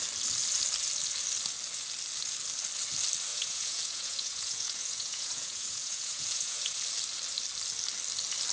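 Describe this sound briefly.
Flour-dredged young bream frying in oil in a large aluminium pan: a steady sizzle with small pops here and there.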